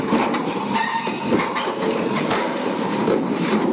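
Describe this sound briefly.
Steel pipes clanking, knocking and scraping against one another and the steel railcar walls as a Pettibone loader's grapple lifts them out. The loader's engine runs steadily underneath, with occasional high metal squeals.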